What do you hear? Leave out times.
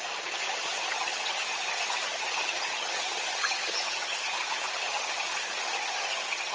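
Rain falling steadily on plants and ground: an even hiss with scattered ticks of single drops.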